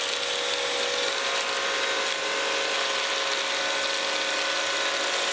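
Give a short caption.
Bissell CrossWave Advanced wet-dry floor cleaner running steadily: suction motor and spinning brush roll making a loud, even hum with a high whine as it picks up a spill of cornflakes and milk from a hard floor.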